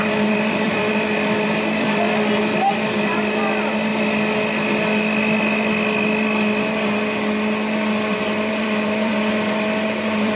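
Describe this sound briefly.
Philips countertop blender motor running steadily, blending a liquid chocolate pudding mix.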